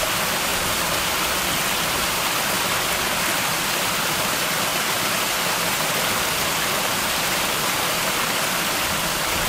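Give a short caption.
Small garden cascade of water spilling over rock ledges into a shallow rocky stream, a steady even splashing and rushing.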